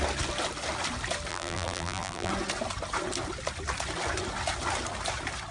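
A puppy pawing at swimming-pool water with its front legs, making quick, irregular splashes and trickles.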